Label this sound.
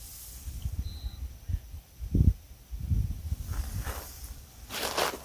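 footsteps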